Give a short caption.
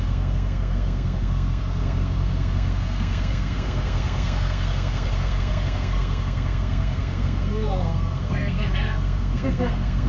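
Pickup truck's engine and drivetrain running steadily at low speed, a constant low rumble heard inside the cab. Brief, faint bits of voice come and go over it.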